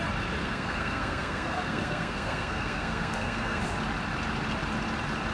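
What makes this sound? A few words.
diesel railcar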